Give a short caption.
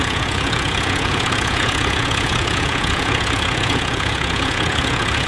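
An Avro Lancaster bomber's Rolls-Royce Merlin V12 engines running at idle on the ground, with a steady deep drone.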